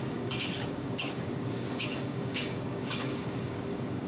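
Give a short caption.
A spatula scraping and knocking against a wok while chicken breast and chives are stir-fried, over steady sizzling.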